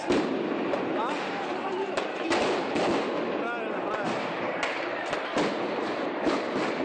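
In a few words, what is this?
explosions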